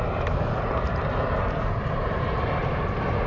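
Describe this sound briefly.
Steady rumbling wind noise on the microphone over open, choppy water.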